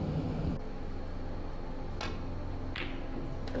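Two sharp clicks of snooker balls, under a second apart, over a low steady hum.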